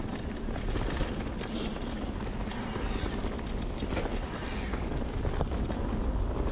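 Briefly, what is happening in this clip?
Riding noise of an electric mountain bike on a dirt trail: wind buffeting the camera microphone over the rumble of tyres rolling on dirt, steady with brief dips.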